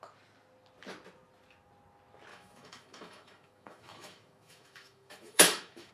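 Soft steps and light knocks from handling a gasoline push lawn mower on a concrete garage floor, then one sudden loud clatter near the end.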